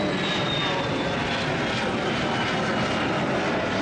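Boston Dynamics LS3 legged robot walking, its engine-driven hydraulic power unit running with a loud, steady drone and a faint high whine that slowly falls in pitch.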